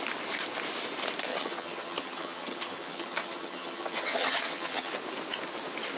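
Paper pages of a handmade junk journal being turned by hand: faint rustles and soft ticks of coloured notepaper, with a small cluster of page sounds about four and a half seconds in.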